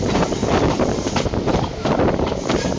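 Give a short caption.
First Great Western sleeper train running, heard from on board: a steady, loud rumble and clatter of wheels and coach.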